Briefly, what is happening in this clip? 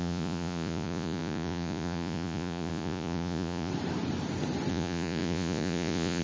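Steady heavy rain, with vehicle engines passing on the wet road and tyres hissing through water.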